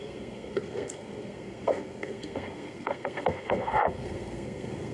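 Close-miked eating sounds of a person chewing fried chicken: soft mouth noises, then about three seconds in four quick wet smacks followed by a louder wet mouth sound.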